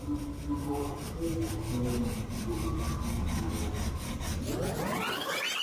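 Coloured pencil rubbing back and forth on paper while shading. Near the end, a sweep rises sharply in pitch and is louder than the rubbing.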